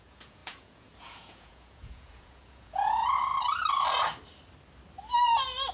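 A toddler's high-pitched wordless vocalizing: one sound about two and a half seconds in lasting just over a second, and a shorter one near the end that drops in pitch.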